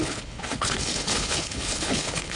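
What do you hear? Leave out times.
Light rustling and crinkling with scattered small clicks as a Christmas stocking hanging on a door handle is handled and filled.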